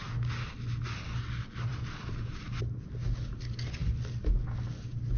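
Dauber brush scrubbing saddle-soap lather into the boot's leather toe and welt in repeated short rasping strokes.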